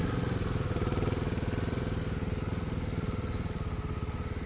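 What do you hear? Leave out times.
Trial motorcycle engine running, its pitch rising and falling with the throttle.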